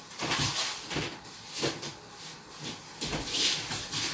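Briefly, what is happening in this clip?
Bare feet thudding, stepping and scuffing irregularly on a hardwood floor as a dancer moves, with room echo.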